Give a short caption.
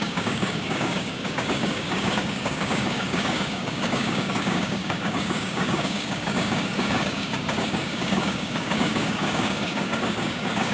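HGMU-30R diesel locomotive passing.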